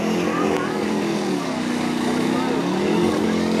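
Car engines on the race track revving up and down, their pitch rising and falling in slow sweeps, with spectators' voices over them.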